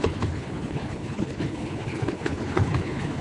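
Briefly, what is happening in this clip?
Miniature steam train on the move, heard from the carriage behind the locomotive: a steady running rumble and clatter of wheels on track, with sharp clicks scattered through.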